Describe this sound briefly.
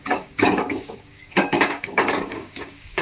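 A bare hand patting soft jowar and fenugreek dough flat on an iron tawa.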